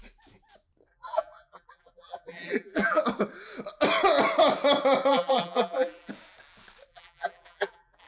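A man laughing hard, muffled behind his hand: a few short breaths, then a run of rapid laughs about two and a half to five and a half seconds in, trailing off into breathy gasps.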